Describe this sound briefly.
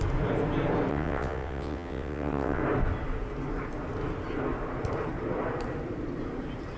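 Outdoor football pitch ambience: players' distant voices over a steady low rumble.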